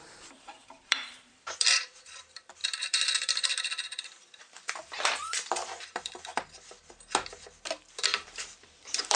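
Metal clinks, clicks and knocks as a cutter block and its nut are handled on a radial arm saw's arbor, with a ringing metallic rattle about one and a half to three and a half seconds in.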